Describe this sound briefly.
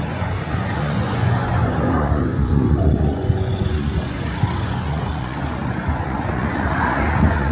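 City road traffic: a steady low rumble of vehicles.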